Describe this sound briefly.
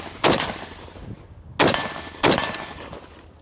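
Bravo Company RECCE AR-15 rifle fired semi-automatically in quick pairs: eight loud shots in four pairs.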